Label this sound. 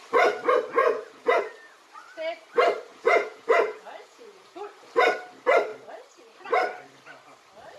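dog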